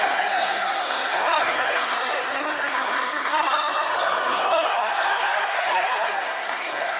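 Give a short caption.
Live sound of an indoor basketball game: players' voices and shouts over a basketball bouncing on the court.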